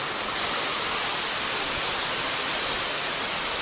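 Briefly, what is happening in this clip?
Large waterfall.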